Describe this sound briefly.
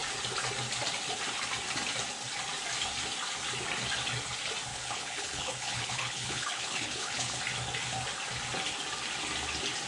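Kitchen tap running steadily, its stream splashing over a baitcasting reel held in the hands and into the sink as the salt water is rinsed off the reel.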